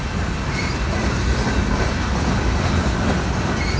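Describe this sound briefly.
Freight cars of a passing freight train rolling by close at hand: a steady low rumble of steel wheels on the rails, with wheels clicking over the rail joints.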